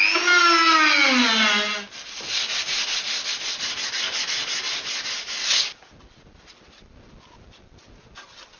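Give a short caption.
Hand sanding of cured body filler on a car's steel body.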